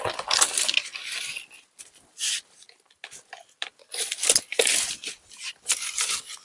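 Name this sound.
dry grass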